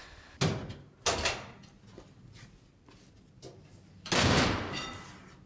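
A door slamming about three and a half seconds in, loud and ringing out briefly, after two shorter bangs near the start.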